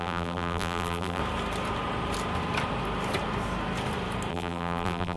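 Steady background hum, with a few faint ticks and crinkles as a plastic backing sheet is pressed and smoothed by hand over wet window film on glass.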